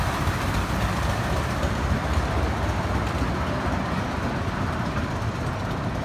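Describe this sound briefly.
The Little Puffer, a 1905 Cagney Brothers miniature steam train, rumbling past on its track.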